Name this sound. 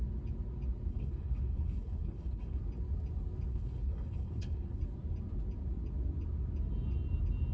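car interior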